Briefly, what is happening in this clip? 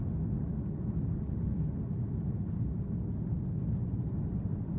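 Airbus A330-300 jet engines at takeoff thrust with runway rumble, heard from inside the cabin over the wing during the takeoff roll: a steady, deep rumble at even loudness.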